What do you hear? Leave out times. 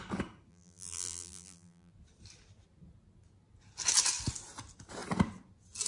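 Sticky slime pulling and tearing free of plastic containers as they are separated and tipped over a glass dish. It comes as about half a dozen short crackling rushes with pauses between them.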